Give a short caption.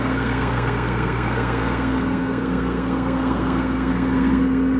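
Yanmar 3TNV84T three-cylinder turbo diesel in a John Deere 7500 E-Cut mower running steadily.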